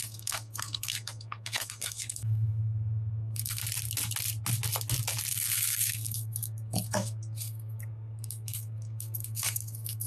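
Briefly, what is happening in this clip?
Thin plastic bags crinkling and crackling in the hands as water beads are emptied out of them into a glass dish.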